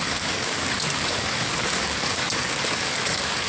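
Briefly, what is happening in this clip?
Light rain pattering, with scattered drops ticking over a steady high hiss.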